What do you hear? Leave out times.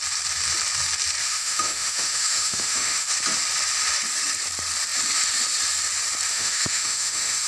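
Small onions, tomatoes, garlic and mint sizzling steadily in oil in a kadai, stirred with a spatula that now and then scrapes the pan.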